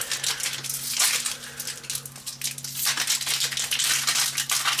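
Trading cards handled by hand: a quick, irregular run of papery rustles, flicks and crinkles as cards are shuffled through and laid down.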